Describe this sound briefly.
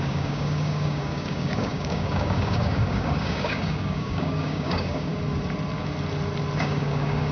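Fiat Kobelco EX355 crawler excavator's diesel engine running, its note rising and falling under hydraulic load as it digs and swings, with scattered knocks and clatter of gravel in the bucket.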